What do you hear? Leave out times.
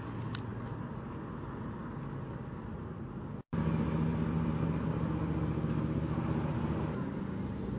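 Street traffic noise: a steady hum of vehicles.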